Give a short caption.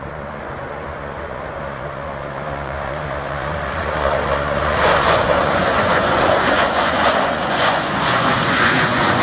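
Two US Air Force Thunderbirds F-16 fighter jets taking off in formation: distant jet engine noise.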